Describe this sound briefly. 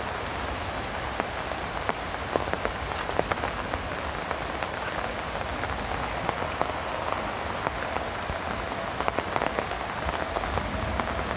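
Heavy rain falling on an umbrella: a steady, dense patter of countless sharp drop hits.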